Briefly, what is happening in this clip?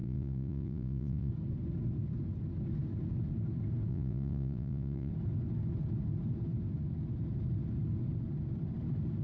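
Cabin noise of a Boeing 777-300ER climbing after takeoff, heard inside the cabin: its GE90-115B engines and the airflow make a loud, steady low rumble.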